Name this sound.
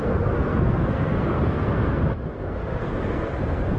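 wind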